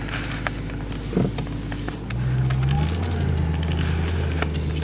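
BMW M3's V8 engine running at idle, heard inside the cabin. About two seconds in, the engine note steps up louder and a little higher, then holds steady.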